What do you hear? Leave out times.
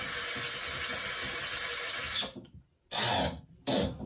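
Water hissing steadily through a Niagara flapperless toilet's fill valve as it slowly refills the tank; its broken disc shut-off seal lets water trickle and spray from the wrong spot.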